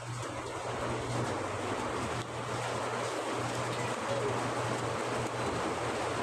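A motor engine running steadily nearby: a loud, even engine noise with a low hum underneath that does not change.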